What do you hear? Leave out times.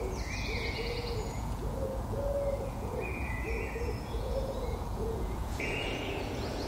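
Woodland birdsong at dawn: many overlapping songs, chirps and trills, fading in from silence over a steady low rumble.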